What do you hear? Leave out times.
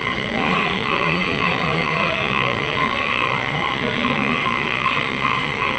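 Marker pen squeaking and rubbing on a whiteboard in repeated short strokes as curved lines are drawn, over a steady faint hum.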